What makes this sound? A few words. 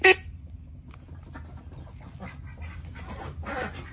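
duck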